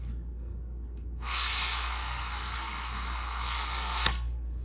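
Green gas hissing out of an inverted can into a gas BB revolver as the gun's gas reservoir is filled. One steady hiss of about three seconds starts a little over a second in and ends with a click as the can comes off.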